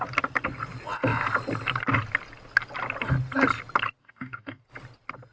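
Spinning reel being cranked during a fight with a hooked bonito, with irregular clicks and knocks of tackle against the kayak and water splashing at the hull. About four seconds in it goes much quieter, leaving only scattered clicks.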